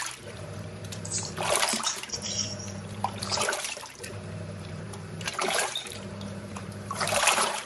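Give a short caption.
Giantex EP23113GB fully automatic top-loading washing machine agitating a load.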